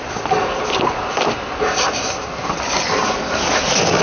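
Two short sharp clicks about a second in, from the driver's door handle and latch of a Nissan Navara pickup being opened, followed by faint handling noise as someone gets into the cab.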